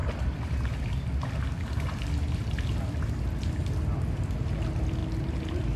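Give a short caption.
Floodwater flowing and trickling among tree trunks, with many small drips and splashes over a steady low rumble.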